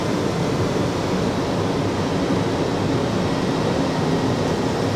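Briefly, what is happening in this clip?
Twin Pratt & Whitney R-1830 radial engines of a C-47 running steadily, heard from inside the cabin with a slight drift in pitch.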